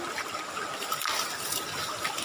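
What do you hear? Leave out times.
River water running over rocks, a steady rushing with faint trickling. A few sharp clicks cut through it.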